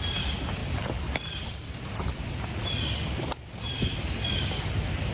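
Crickets chirring: a steady high-pitched drone with short chirps repeating on top of it.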